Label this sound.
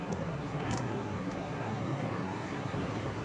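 helicopter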